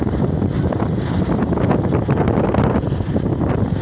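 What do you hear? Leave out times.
Wind buffeting the microphone at riding speed, with motorcycle engine noise running beneath it.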